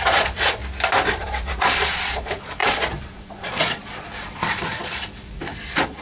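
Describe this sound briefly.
XPS foam sections being handled and slid along a carbon fibre spar rod: foam rubbing and squeaking.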